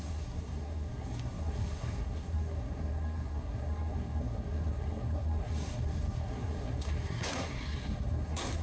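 Steady low background rumble with a faint steady whine over it, broken by a few brief soft noises in the second half.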